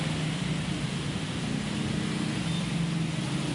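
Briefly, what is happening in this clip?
Road traffic passing: a steady mix of car and motorcycle engines.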